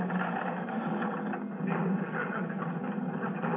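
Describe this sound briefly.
A steady droning rumble, like machinery running.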